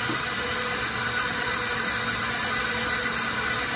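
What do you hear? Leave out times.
Electric stand mixer motor running steadily on a low speed while kneading bread dough, a constant hum with a high whir.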